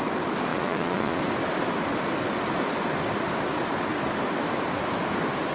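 Shallow stony river running over rocks: a steady, even rush of water with no breaks.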